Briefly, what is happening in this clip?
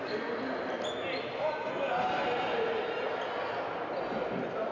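Live basketball play on a hardwood gym floor: the ball bouncing as it is dribbled, short high sneaker squeaks, and indistinct shouts from players and spectators, echoing in the large hall.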